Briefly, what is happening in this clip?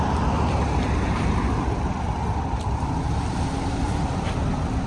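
Steady outdoor background noise with a heavy, fluctuating low rumble.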